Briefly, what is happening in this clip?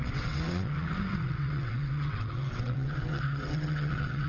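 Turbocharged Nissan RB30 straight-six in a Silvia S13 drift car, revving up and down again and again through a drift. The tyres squeal several times as the car slides.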